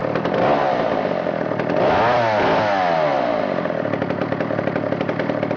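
McCulloch 797 chainsaw's 123 cc two-stroke engine running. About two seconds in it is revved briefly, the pitch rising and falling back, then it runs steadily again.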